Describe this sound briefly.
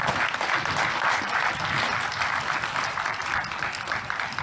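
Light applause from a small crowd of graduates.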